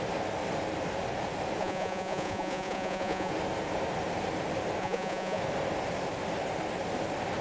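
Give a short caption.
Compressed-air spray guns and spray-booth equipment running in a spray-chrome booth: a steady rushing noise with a low hum underneath, unchanging throughout.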